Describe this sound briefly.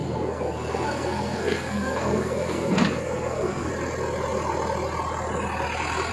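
Diesel engine of a backhoe loader running steadily.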